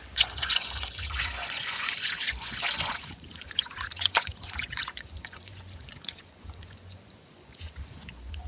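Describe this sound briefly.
Rustling and handling noises over a patchy low rumble.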